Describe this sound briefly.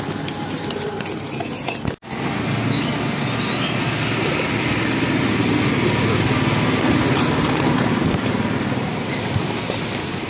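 Caged domestic pigeons fluttering and flapping their wings against the wire mesh, a continuous rustle of wingbeats and movement.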